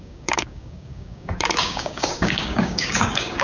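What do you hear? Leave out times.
Hands pressing and kneading slime: wet, sticky squelches and crackly little pops.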